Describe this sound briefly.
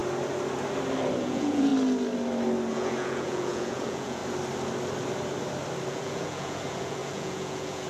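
NASCAR Cup cars' V8 engines running at speed on the track, several passing one after another with the pitch falling as each goes by, over a steady drone of cars farther around the circuit. A small waterfall splashes underneath as a steady hiss.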